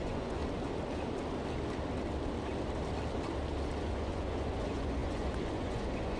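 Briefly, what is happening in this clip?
Steady rush of water pouring off a dam into the river, an even roar with no breaks.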